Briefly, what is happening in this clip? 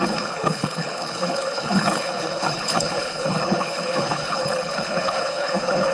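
Water rushing and splashing along the hull of a Musto Skiff sailing dinghy under way, with many small splashes in a steady wash.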